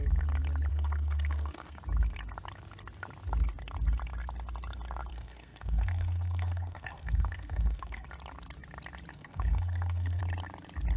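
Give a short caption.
Water splashing and trickling with many small clicks, over heavy low rumbling that comes and goes.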